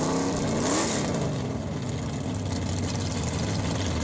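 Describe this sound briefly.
1963 Plymouth drag cars with 426 Max Wedge big-block V8s running at the drag strip, a loud lumpy idle broken by repeated revs that rise and fall in pitch.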